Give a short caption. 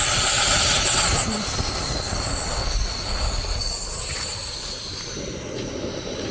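Pot of ewedu (jute leaf soup) on the heat being brought to the boil.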